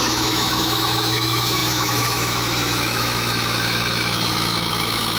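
Two-wheel-drive tractor's diesel engine running hard and steady under load as it strains to haul a loaded trolley up an incline.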